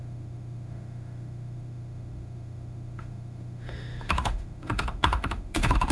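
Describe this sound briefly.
Computer keyboard typing.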